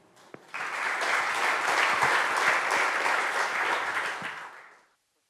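Audience applauding. The clapping starts just under a second in, thins out, then cuts off abruptly about five seconds in.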